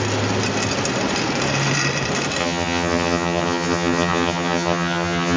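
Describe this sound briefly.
Radio-controlled scale model vehicles running, a forklift among them, over a steady din.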